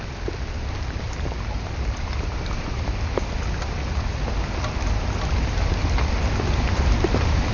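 Heavy rain: a dense hiss full of sharp drop ticks, heard over a low rumble and rattling on a plastic bag covering the camera. It grows gradually louder.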